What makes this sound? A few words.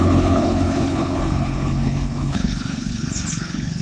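bird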